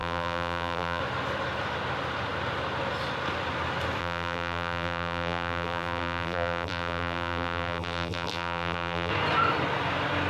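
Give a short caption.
Diesel engine of a P&H crawler crane running steadily, with a few sharp knocks.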